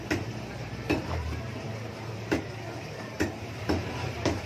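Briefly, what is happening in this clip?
Knife chopping fish on a cutting board.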